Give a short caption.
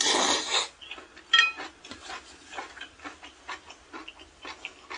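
Close-up mouth sounds of eating rosé maratang noodle soup: wet chewing clicks throughout.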